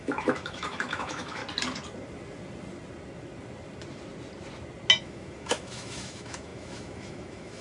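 A paintbrush swished and rattled in a water cup for about two seconds, then two sharp clicks a little over four and a half seconds in, the first with a brief ring.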